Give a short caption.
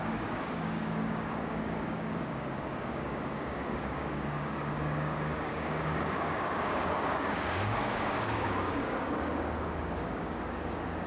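Road noise heard from inside a moving car: tyre rumble and a steady low engine hum.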